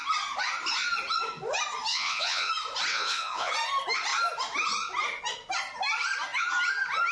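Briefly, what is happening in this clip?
A litter of 17-day-old puppies whining, yipping and squeaking without pause, many short calls overlapping into one continuous chorus.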